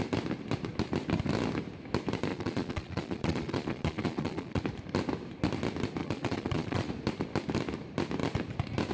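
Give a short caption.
Aerial fireworks display: a dense, unbroken run of bangs and crackling from shells bursting overhead.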